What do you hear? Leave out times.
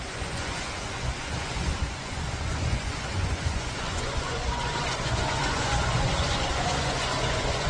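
Heavy rain pouring down onto waterlogged ground.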